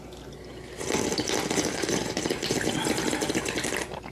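A man slurping spicy kimchi-jjim broth straight from a bowl: a long run of quick, wet sucking noises from about a second in until near the end.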